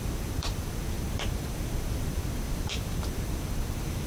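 Hands striking each other in sharp slaps or claps while signing, irregularly spaced. Three clear ones fall within the first three seconds, with a faint fourth just after.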